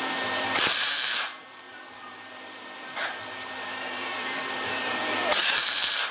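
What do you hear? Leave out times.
Wire-feed (MIG) welder running short bursts of weld along a steel fender patch seam.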